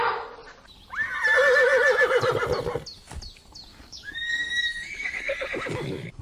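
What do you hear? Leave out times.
A run of animal calls cut together: an elephant calling, a puppy's short yips.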